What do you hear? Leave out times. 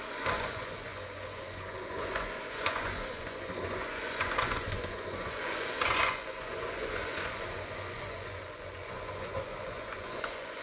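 Electric hand mixer running steadily as its beaters churn a thick mixture in a stainless steel bowl, with sharp clacks now and then where the beaters strike the side of the bowl.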